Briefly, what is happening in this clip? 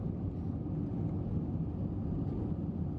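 Steady cabin noise of an Airbus A320 climbing after takeoff, heard from inside the cabin: a deep, even drone of engines and rushing air that does not change.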